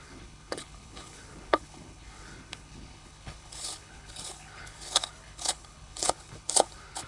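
A series of short, sharp clicks and knocks of kitchen work: two isolated ones early, then a run of about two a second through the second half, over a steady low hum.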